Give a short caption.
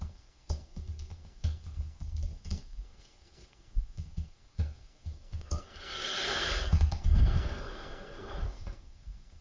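Computer keyboard typing in short runs of quick keystrokes.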